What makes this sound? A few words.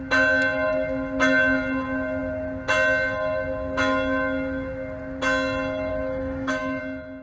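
church bell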